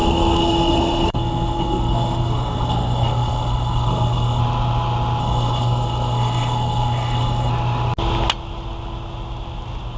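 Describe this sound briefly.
Steady mechanical hum with a few constant pitched tones.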